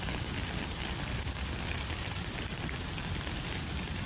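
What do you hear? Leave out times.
Steady rain falling on a puddle and a wet gravel path: a dense, even patter of drops with an occasional sharper drip.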